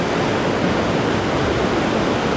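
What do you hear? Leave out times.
Brook water rushing steadily, an even full-range hiss of flowing water.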